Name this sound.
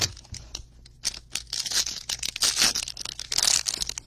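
plastic wrapper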